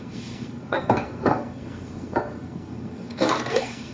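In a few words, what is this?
kitchen utensils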